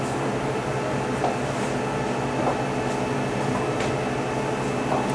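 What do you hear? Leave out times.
Steady machine hum with several constant tones over a low rumble, with a few faint soft taps.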